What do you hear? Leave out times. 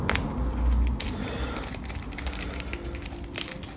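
Small clicks, taps and light crinkling from hands working a plastic action figure and pulling protective plastic bits off it.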